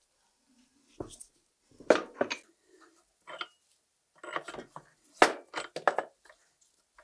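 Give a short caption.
Rusty steel gun parts knocked, clicked and scraped against each other as they are worked loose by hand.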